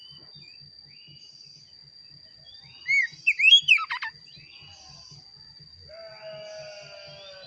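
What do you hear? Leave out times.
Oriental magpie-robin (kacer) singing.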